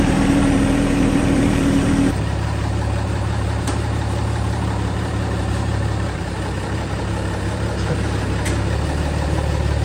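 Engine of a John Deere sub-compact tractor running steadily at idle; its note changes abruptly about two seconds in, then carries on steady.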